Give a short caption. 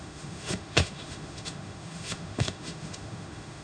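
Stiff paper flash cards being flicked one at a time from the front of a stack to the back.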